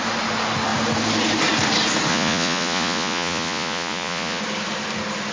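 Street traffic: a vehicle passing on the road, swelling a second or two in, over a steady low hum.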